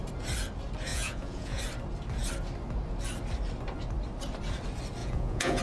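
Metal spatula scraping across the oiled steel top of a Blackstone griddle in repeated strokes, about one or two a second, spreading the oil before meat goes down. The loudest pair of strokes comes near the end.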